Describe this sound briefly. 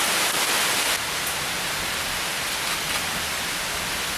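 Steady rain hiss during a thunderstorm, with no thunder.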